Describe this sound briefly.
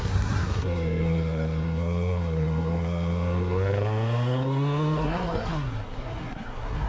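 Motorcycle engine pulling away: it runs steadily.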